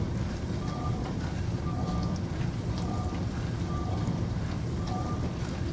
Różana, Siemianowice Śląskie, Polska - Dishwasher
Dishwasher sounds
Tascam DR-100 (UNI mics)